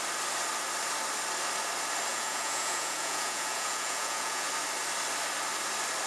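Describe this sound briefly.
A small-vial washing and drying machine running, a steady whir of motors and fans with a few faint steady tones and no change in pace.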